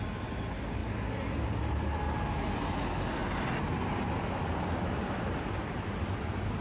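City street traffic noise, a steady rumble and hiss of passing cars, swelling as a car drives by close about three to four seconds in.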